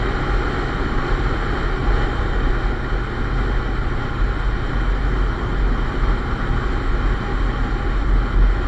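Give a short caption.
Motorcycle cruising at a steady speed: continuous wind rush on the bike-mounted camera's microphone over a low engine drone.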